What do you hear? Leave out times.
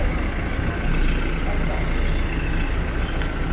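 Minibus engine idling close by, a steady low rumble.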